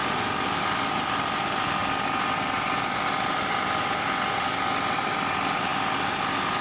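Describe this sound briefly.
A small engine running steadily at one unchanging pitch, without a break.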